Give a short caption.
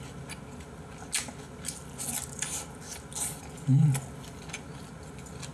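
Close-miked eating sounds: wet chewing and lip-smacking clicks, many short sharp ticks, while eating soft braised mackerel and rice.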